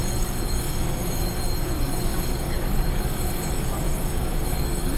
Changhua City, Changhua County - Inside the train compartment
Inside the train compartment, The train arrived, Station message broadcast
Binaural recordings, Sony PCM D100+ Soundman OKM II
Changhua County, Taiwan, 17 February 2018, ~09:00